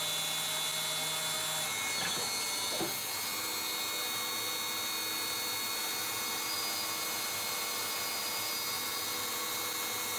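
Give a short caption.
A CNC lathe's live-tool spindle milling a metal part with coolant, a steady machining whine with several held tones and a high hiss.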